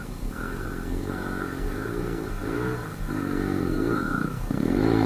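Small dirt bike's engine revving up and down as it rides toward the listener through sand, its pitch rising and falling several times and growing louder near the end.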